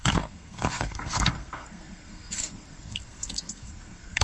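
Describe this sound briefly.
Boiled spider conch shells lifted dripping from a pot of water and set into a plastic basket: water dripping and splashing, with hard shells clicking and knocking against each other and the basket.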